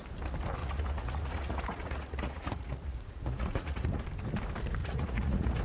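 Mountain bike descending a rocky, rooty downhill trail: a steady stream of knocks and rattles from the tyres and bike over the rocks, under wind rushing on the helmet camera's microphone.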